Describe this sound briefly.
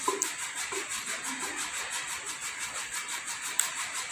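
Wooden masher pressing chopped saag greens down into a clay pot: faint soft rubbing and scraping.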